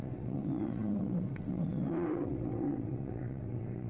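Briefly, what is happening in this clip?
Guitar noise drone run through delay, reverb and looping effects pedals: a dense, steady low hum with wavering, gliding wails on top.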